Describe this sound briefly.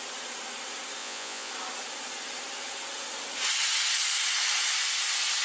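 JNR Class C61 steam locomotive venting steam.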